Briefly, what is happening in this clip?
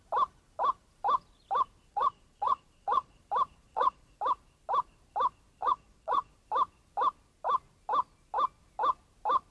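White-breasted waterhen (wak-wak) calls.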